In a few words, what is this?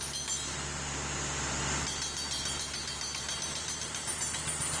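rock drill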